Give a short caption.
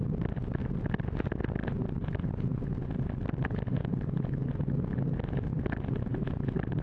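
Trial motorcycle engine running steadily while riding a dirt trail, with wind on the microphone.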